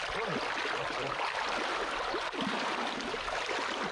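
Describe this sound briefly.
Shallow river current rushing over stones, with irregular splashing as a person wades and reaches into the water.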